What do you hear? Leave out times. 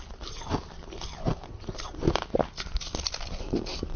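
Shaved ice being bitten and chewed close to the microphone: a steady run of sharp, irregular crunches.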